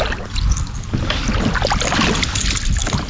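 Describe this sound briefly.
A hooked smallmouth bass splashing at the surface beside a kayak and being scooped into a landing net, with irregular splashes and water sloshing.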